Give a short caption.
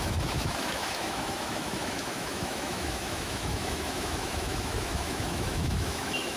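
Steady rush and splash of water pouring from inflow pipes and spraying into a catfish tank crowded with fish, with a few brief low knocks.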